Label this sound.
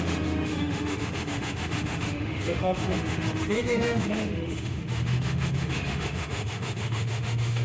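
hand rubbing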